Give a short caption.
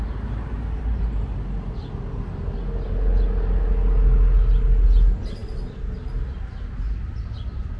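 Street ambience.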